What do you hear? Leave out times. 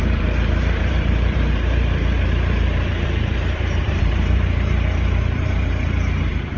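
Steady low drone of an idling engine, unchanging throughout.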